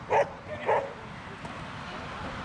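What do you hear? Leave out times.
A border collie barking while it runs, short sharp barks standing out of a background of people talking.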